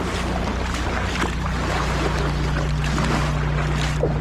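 Shallow water splashing and washing over a rocky bar, with wind on the microphone, as a steady noise without pauses.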